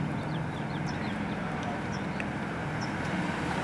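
Steady street traffic noise with a car engine's low hum, and a few faint short high chirps scattered through it.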